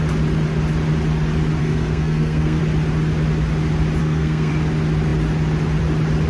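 A steady mechanical hum: a constant low drone at one fixed pitch over a faint even hiss.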